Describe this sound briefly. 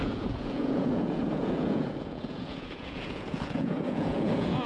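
Wind buffeting the microphone as a snowboard carves across firm, wind-packed snow under a traction kite, with the board's edge scraping the crust.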